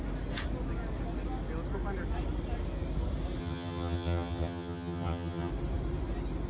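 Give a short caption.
Indistinct voices of people talking over a steady low machine hum, with a few sharp clicks.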